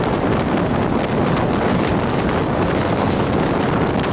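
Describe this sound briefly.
Jan Shatabdi Express passenger train running at speed, heard from a coach doorway: a loud, steady rush of train noise with wind blowing hard on the microphone.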